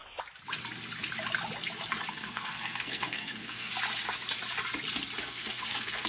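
Kitchen tap running, its stream splashing over a hand and into a metal pot in a stainless steel sink. The rush of water comes in suddenly a little under half a second in and then runs steadily, with a constant patter of splashes.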